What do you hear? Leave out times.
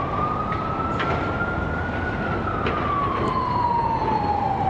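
A siren wailing.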